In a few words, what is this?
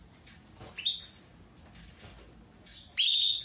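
canary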